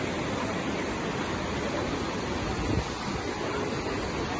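Fast-flowing floodwater rushing past buildings: a steady, dense rush of water noise.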